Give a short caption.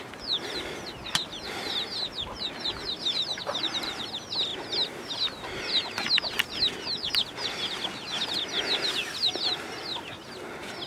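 Chickens calling: a rapid stream of short, high, falling chirps over lower clucking.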